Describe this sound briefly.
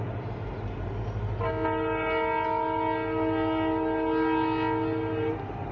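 Twin turbocharged ALCO diesel locomotives sounding their horn.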